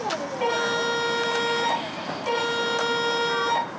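Train horn sounding two long, steady blasts of about a second and a quarter each, a little over half a second apart.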